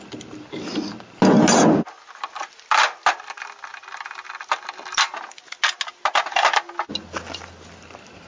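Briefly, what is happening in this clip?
Adjustable wrenches clinking, knocking and scraping against the metal housing of an excavator pilot control joystick as it is taken apart.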